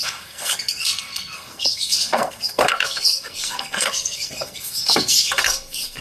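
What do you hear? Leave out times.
Irregular sharp metallic clinks and knocks of a socket and extension bar being handled and fitted onto the engine-mount nuts.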